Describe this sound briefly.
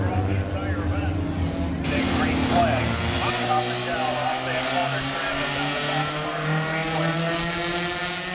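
A pack of four-cylinder Dash Series stock cars racing on an oval, several engines running at once, their notes rising and falling as the cars pass.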